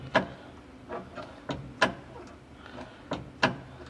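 Irregular string of sharp mechanical clicks and knocks, about two a second.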